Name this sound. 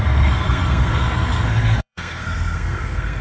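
locomotive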